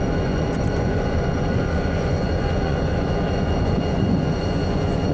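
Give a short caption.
Victorian Railways C class diesel-electric locomotive idling at a standstill.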